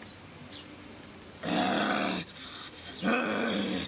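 A man's deep, wordless vocal bursts, twice, about one and a half seconds in and again near the end: the diviner sounding the voice of the ancestral spirit he is listening to.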